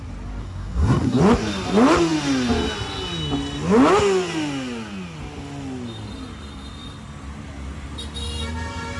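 Porsche 992 GT3 RS's naturally aspirated flat-six revved in three sharp blips, two close together and a third about two seconds later, each climbing steeply in pitch and dropping back, then settling to a lower engine note.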